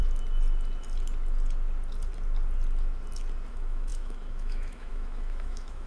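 A man chewing a mouthful of spaghetti, with scattered small clicks, over a steady low hum.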